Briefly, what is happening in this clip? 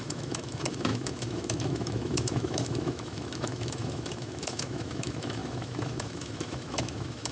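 Fingers typing on a laptop keyboard: irregular, quick key clicks with the odd louder keystroke, over a steady low background hum.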